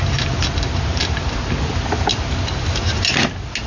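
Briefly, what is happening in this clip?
Light metallic clicks and clinks of small carburetor parts being handled and fitted onto a Rochester Monojet one-barrel carburetor, scattered and irregular, with a handful of louder knocks.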